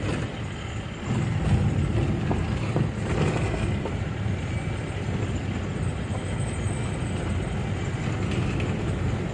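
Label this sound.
car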